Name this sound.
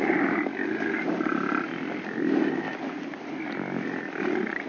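wildebeest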